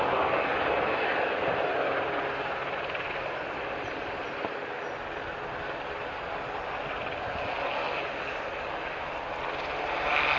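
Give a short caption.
RAF Westland Sea King search-and-rescue helicopter flying low: loud, steady rotor beat and the whine of its twin Rolls-Royce Gnome turboshaft engines.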